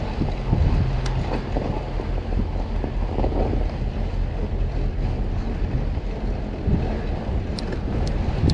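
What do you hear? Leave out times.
Wind buffeting the microphone over a steady low rumble.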